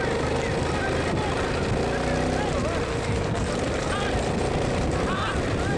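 A motor vehicle's engine runs steadily under men's shouts, the cries of the cart crew and riders driving the oxen on.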